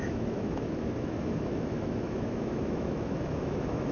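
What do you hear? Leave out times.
Steady low rumble of outdoor street ambience, even throughout with no distinct events.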